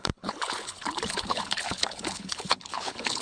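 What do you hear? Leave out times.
Water splashing and sloshing beside a small boat.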